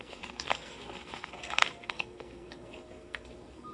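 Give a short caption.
Crinkling of a foil potato-chip bag as a hand reaches into it, mixed with crunching of a chip being chewed.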